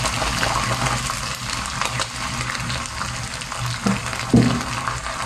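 Shredded meat sizzling in hot oil in a nonstick pan, stirred with a wooden spatula, as oyster sauce and light soy sauce go in. A couple of soft knocks come about four seconds in.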